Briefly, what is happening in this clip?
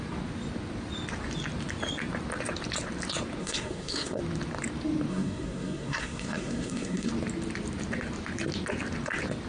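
A cat eating food from a small ceramic dish, biting and chewing with irregular clicks and crunches, a few of them sharper and louder.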